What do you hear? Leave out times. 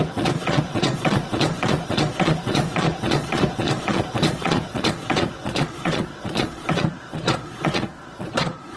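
Fischertechnik grasshopper half-beam model engine running on compressed air.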